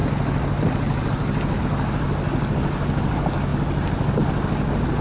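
A Westerly Centaur yacht's inboard engine running at a steady speed as the boat motors along with its sails still furled, a low even drone. Wind on the microphone and water noise run under it, with a couple of faint small knocks.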